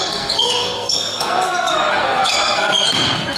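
Basketball game on a hardwood gym floor: many short, high sneaker squeaks, a basketball bouncing, and players' voices calling out around the middle, all echoing in a large hall.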